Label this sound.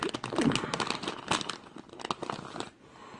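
foil packet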